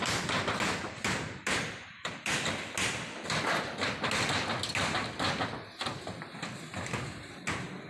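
Hammer blows on a rusty corrugated metal roof sheet, about three a second in an uneven rhythm, as the roofing is worked loose to be stripped off.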